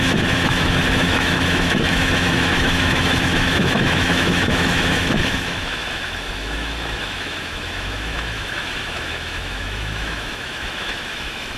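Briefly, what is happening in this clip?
Small fishing boat's outboard motor running under way, with the hull knocking on the chop and wind on the microphone.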